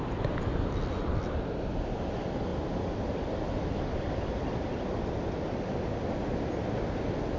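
Wind buffeting the microphone: a steady low rumbling noise, with a few faint ticks in the first second or so.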